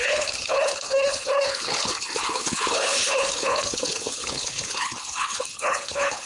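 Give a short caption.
Muscovy ducks feeding from a metal bowl of wet grain mash and cashew fruit: many quick clicks and wet slurps of bills dabbling in the food.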